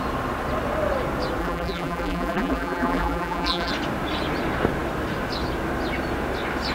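Small songbirds chirping: short, high, falling calls scattered irregularly, over a steady low background rumble.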